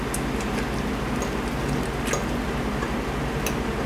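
Knife and fork clicking against a ceramic plate while cutting food, a few sharp separate clinks with the strongest near the middle, over a steady low background hum.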